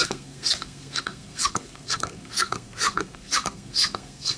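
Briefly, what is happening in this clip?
Whispered 'sk-sk' ASMR mouth sounds made close into a binaural microphone.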